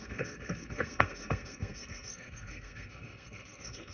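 Steel knife blade (a D2 Ontario RAT 2) rubbed back and forth in quick, light strokes on a wet 400/1000 combination whetstone, setting the bevel. Two sharp clicks come a little over a second in.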